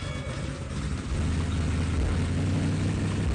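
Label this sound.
car engine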